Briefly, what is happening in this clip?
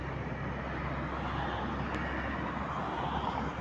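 Road traffic passing on an expressway: cars go by in repeated swells of tyre and engine noise.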